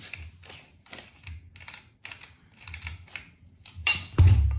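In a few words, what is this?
angle grinder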